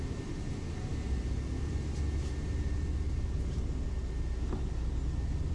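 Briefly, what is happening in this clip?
Interior of a moving city bus: steady engine and road rumble as it drives through traffic, with a faint steady high whine.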